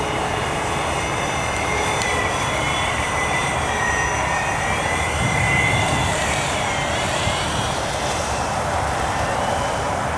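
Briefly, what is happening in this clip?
A model autogyro flying overhead, its small motor whining steadily, the pitch rising and falling as it passes.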